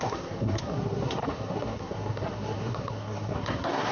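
A faint, steady low hum with a few light clicks. Just before the end, wind noise on the microphone and the sea come in.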